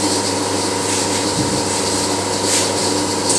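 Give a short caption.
The pump motor of a soda bottling machine runs with a steady electric hum.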